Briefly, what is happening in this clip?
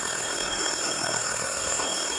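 Frenzy 600E electric RC helicopter on a 5S battery, hovering: a steady high-pitched motor whine over the rotor noise.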